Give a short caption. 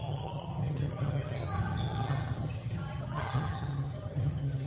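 Floorball game in play: players' voices calling out and echoing in a large sports hall, with scattered knocks of sticks, ball and feet on the court.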